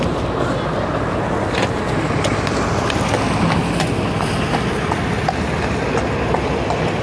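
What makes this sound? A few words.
horse hooves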